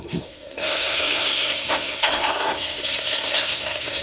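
Meat sizzling on the grate of a kettle grill: a steady hiss that starts about a second in, with a few light clicks.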